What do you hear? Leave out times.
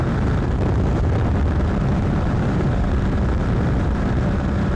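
Yamaha MT-07's 689 cc parallel-twin engine running at steady high revs in sixth gear, cruising at about 187 km/h. It is one even drone that holds its pitch throughout.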